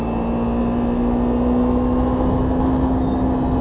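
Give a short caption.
2015 Kawasaki Ninja 250's parallel-twin engine running at a steady cruising note.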